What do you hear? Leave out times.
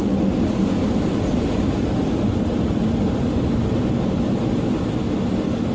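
Car wash air dryers blowing, a loud steady rush of air heard from inside a pickup truck's cab.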